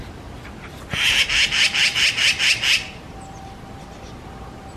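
Magpie giving a harsh, rattling scold: a quick run of about nine rasping notes, about five a second, starting about a second in and lasting under two seconds. It is an alarm chatter used when mobbing a predator.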